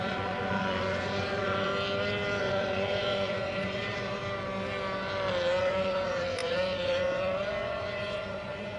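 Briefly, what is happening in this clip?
Racing boat's outboard engine running at high revs, a steady high whine.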